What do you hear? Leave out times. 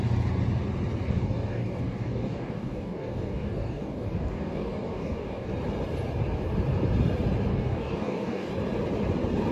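Class 66 diesel locomotive passing with its train.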